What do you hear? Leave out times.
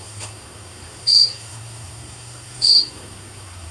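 A cricket chirping.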